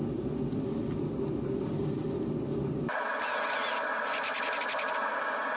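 Cordless drill running against a brass trigger plate set into a wooden rifle stock, as a screw hole is worked. A low steady hum shifts abruptly to a higher-pitched whir about a third of the way in, with a few sharp clicks near the end.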